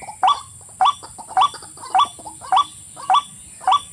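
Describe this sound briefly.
Water bird calling.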